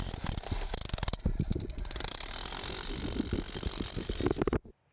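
Handheld electric power tool running hard with a high motor whine and a rough, chattering edge, then switched off and cut off abruptly near the end.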